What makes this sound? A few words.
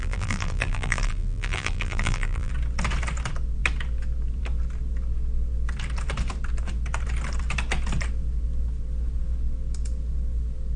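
keyboard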